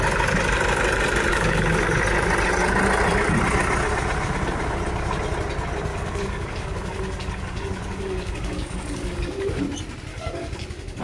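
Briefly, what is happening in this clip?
Massey Ferguson 385 tractor's diesel engine working hard under load, pulling a trolley loaded with soil.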